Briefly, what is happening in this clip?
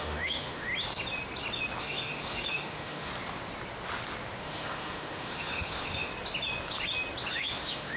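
Songbird singing faintly: phrases of quick, descending chirps repeated several times.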